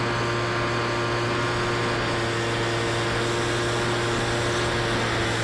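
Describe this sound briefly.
Electric motor and propeller of a Versa flying wing running steadily in flight, a steady hum over air rushing past, as picked up by the plane's onboard camera.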